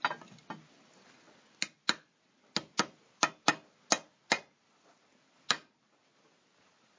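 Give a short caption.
Hammer blows on an old bearing race set over a new front hub bearing, driving it into a Lada Oka's hub.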